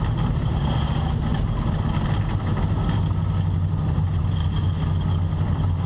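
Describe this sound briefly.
Race car engine heard from inside the cockpit.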